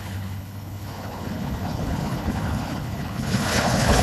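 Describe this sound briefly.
Small waves breaking and washing up a sandy beach.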